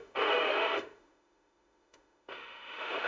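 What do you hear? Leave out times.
CB radio transmissions heard through the receiver's speaker: narrow, tinny bursts of garbled voices, each one switching on and off abruptly with silent gaps between them as the squelch closes.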